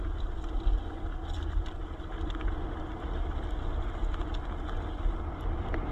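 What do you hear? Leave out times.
Wind buffeting the microphone and tyre rumble from an electric mountain bike riding fast down a trail, with frequent sharp clicks and rattles from the bike over rough ground.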